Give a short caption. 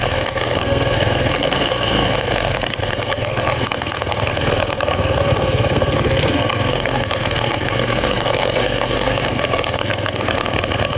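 Supermoto motorcycle engine running steadily as the bike is ridden, the note holding fairly even throughout.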